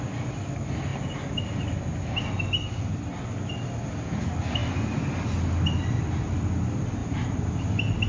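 Marker pen writing on a whiteboard: faint strokes with short, high squeaks every second or so, over a low steady hum.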